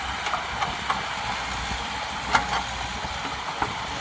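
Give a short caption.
Caterpillar crawler excavator's diesel engine running steadily as it digs soil and swings a loaded bucket toward the dump truck.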